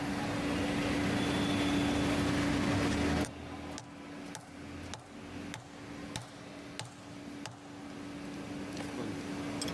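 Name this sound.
mallet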